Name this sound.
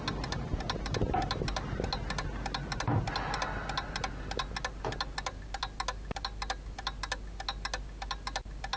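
clock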